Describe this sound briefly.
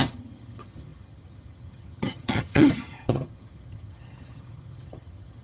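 A person coughing.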